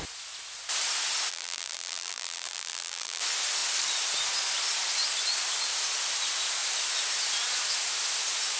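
Forest insects, such as cicadas or crickets, droning steadily as a high-pitched hiss that starts abruptly about half a second in, with a few faint chirps over it.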